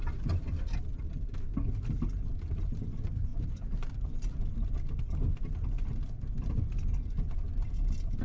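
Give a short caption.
1996 Ford F-150 pickup driving on a snowy trail, heard from inside the cab: a steady low engine and drivetrain rumble, with scattered light clicks and knocks.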